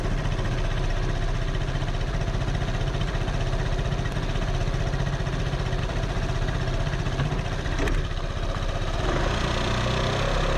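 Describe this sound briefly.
Vespa scooter engine idling steadily.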